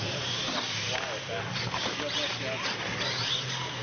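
Radio-controlled monster truck driving on a concrete floor: electric motor whining up and down with the throttle and tyres scrubbing, with voices in the background.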